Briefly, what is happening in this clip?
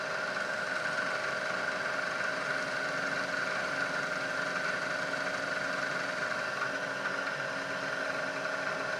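Drilling machine's spindle running steadily with a constant whine while a drill bit cuts a hole to a set depth of 0.250 in. in a cast-iron lathe compound.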